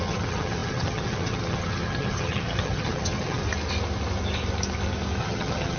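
Gram-flour pakoras of potato, onion and spinach deep-frying in hot oil in a karahi on a low flame: a steady sizzle and bubbling with scattered small crackles.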